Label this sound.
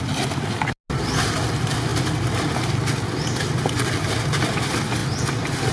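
leaf rustling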